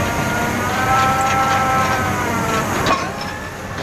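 Rotary bored-pile drilling rig at work, its kelly bar turning in the slurry-filled casing: a steady heavy-machine drone with a whining tone that bends gently in pitch. About three seconds in the sound changes abruptly, after a click, to a quieter machinery drone.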